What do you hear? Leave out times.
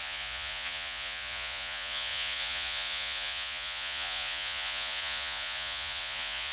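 Bacon and sausages sizzling in a hot cast-iron skillet, a steady frying hiss, while metal tongs lift and turn the bacon strips.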